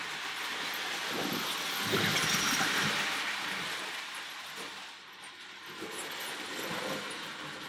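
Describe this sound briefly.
Lionel O gauge electric toy trains running on three-rail tinplate track.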